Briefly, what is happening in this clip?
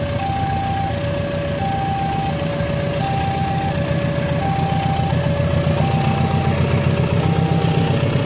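KAI CC 206 diesel-electric locomotive hauling a long-distance passenger train past, its engine drone building as it nears.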